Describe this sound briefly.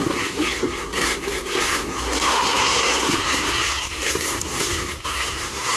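A hand trowel scraping and smoothing wet concrete.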